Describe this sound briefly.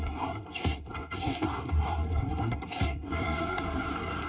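Cricut Maker 3 cutting machine running a debossing pass with its QuickSwap debossing tip: steady motor whirring with a low rumble, broken by clicks.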